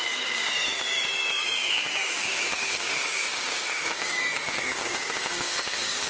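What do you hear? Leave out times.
Castillo fireworks tower burning.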